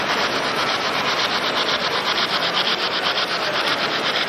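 Model steam locomotive running along a layout's track: a steady rushing whir with a fast, even clicking.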